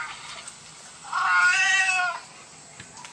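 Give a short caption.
Recorded cat meows played from the Cat Lingo app through a phone's speaker.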